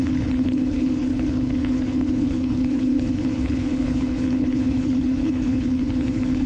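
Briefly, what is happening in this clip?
RMRC Strix Strato-Surfer's electric motor and propeller running at a steady cruise, a constant hum with no change in pitch, heard from the onboard camera with wind rumbling over the microphone.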